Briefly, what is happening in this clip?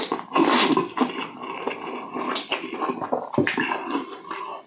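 Close-miked eating sounds of a person slurping Buldak spicy stir-fried ramen noodles.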